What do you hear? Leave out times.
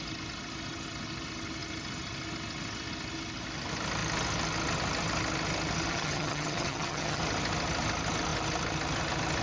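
Small vintage Fordson tractor's diesel engine running steadily under load while pulling a plough.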